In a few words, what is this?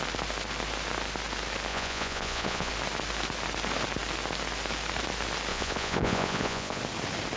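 film soundtrack noise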